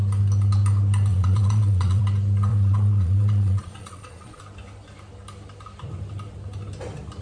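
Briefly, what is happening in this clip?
Handheld electric frother whisking coffee in a glass, its small motor buzzing low and steady.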